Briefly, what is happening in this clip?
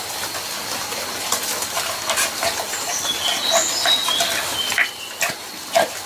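Birds chirping.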